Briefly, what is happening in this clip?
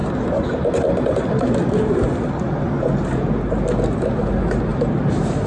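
Steady room noise with scattered light clicks and taps.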